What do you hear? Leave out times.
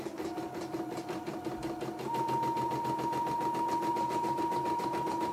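YOKO portable computerized embroidery machine running and stitching out a design: a rapid even needle rhythm over a steady motor hum.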